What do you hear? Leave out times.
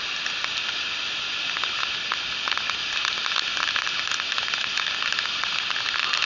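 Floodwater running over a track and a stream in spate make a steady rushing hiss.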